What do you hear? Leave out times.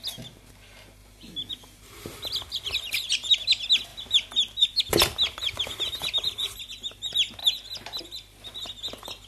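Brahma chicks peeping, many high-pitched peeps overlapping in quick succession.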